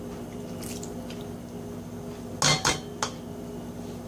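Two quick sharp clinks about two and a half seconds in, then a lighter one, of kitchenware knocking against a stainless steel mixing bowl as a cup of sliced black olives is emptied into it. Under them is faint room tone with a low steady hum.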